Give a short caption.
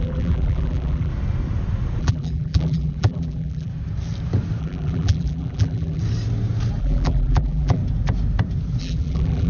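Cleaver chopping roast pork on a wooden chopping block.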